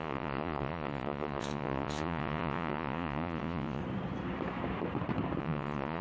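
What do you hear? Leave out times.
Large aerial fireworks display: many sharp bangs and crackling bursts going off in quick succession, one after another without pause.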